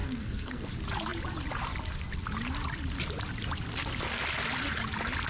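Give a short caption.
Shallow water splashing and trickling as masses of small tengra catfish thrash at the surface and are scooped by hand into a pan.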